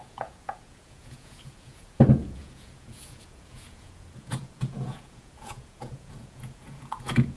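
Small metal pick clicking and scraping on a clutch slave cylinder as its rubber boot's retention clips are pried off, with one sharp knock about one and a half seconds in and a cluster of clicks and knocks near the end.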